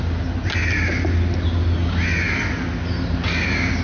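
A crow cawing three times, one call about every second and a half, over a steady low hum.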